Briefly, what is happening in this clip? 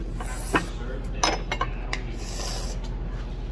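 Shellfish shells and utensils knocking against a ceramic plate and bowl: a brief rasp of shells being handled.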